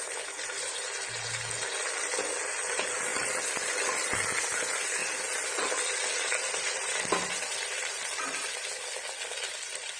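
Chopped potato, onions and peanuts frying in oil in a pressure cooker, a steady sizzle, with a spoon stirring and scraping the pot around the middle.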